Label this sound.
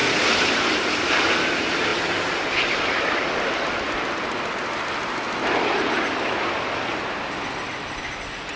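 jet airliner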